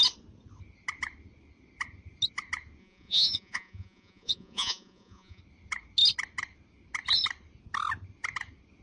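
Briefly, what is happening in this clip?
Bird-lure recording of rail calls.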